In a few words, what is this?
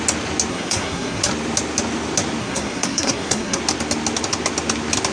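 spinning top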